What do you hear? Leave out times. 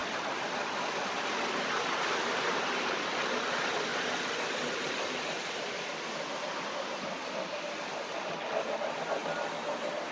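O-gauge model trains rolling on three-rail track: a steady, noisy rumble of wheels and motors that swells and fades as the cars pass close by.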